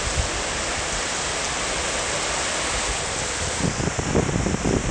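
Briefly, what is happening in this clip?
Heavy rain falling on a street, a steady hiss.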